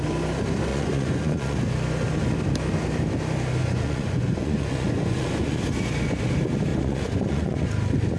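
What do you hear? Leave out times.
Motorcycle engine running steadily while riding, heard from the rider's seat.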